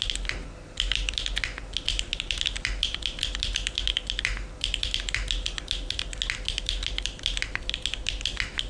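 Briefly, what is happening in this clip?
Fast continuous typing on a NEO65 gasket-mount mechanical keyboard fitted with stock, factory-lubed HMX Cheese linear switches on an aluminium plate with no foam.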